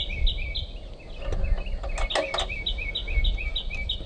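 A songbird singing fast runs of short, repeated two-part chirps, about four a second, pausing briefly after the first second. A few light clicks come about halfway through.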